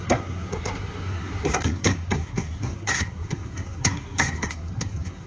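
Metal spatula chopping and scraping shaved doner-style chicken in a stainless-steel tray: a run of sharp, irregular clanks and taps, about two or three a second, over a steady low hum.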